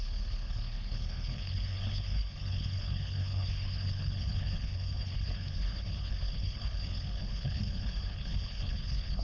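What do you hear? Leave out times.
Off-road jeep's engine running steadily as it crawls over a rough dirt track, with a few sharp knocks from the bumps.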